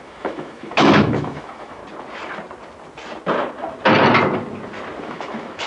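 Footsteps on a hard floor, with two louder bangs, one about half a second in and another about three and a half seconds in.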